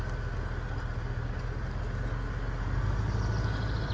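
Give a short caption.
4x4 SUV driving slowly on a dirt forest track: a low, steady engine rumble with tyre noise.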